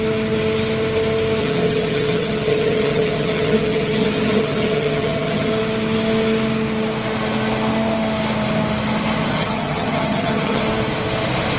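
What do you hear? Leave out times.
Claas Jaguar 840 self-propelled forage harvester chopping maize at working speed, its engine and chopping gear running loudly and steadily with a constant humming whine, together with the tractor drawing the silage wagon alongside.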